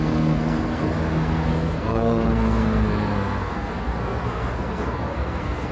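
Street traffic noise: a steady low rumble of passing road vehicles, with a pitched hum that slides down in pitch about two seconds in.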